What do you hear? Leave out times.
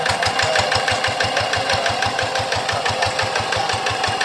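Single-cylinder diesel engine of a Quick G1000 hand tractor running steadily with an even, rapid chugging beat.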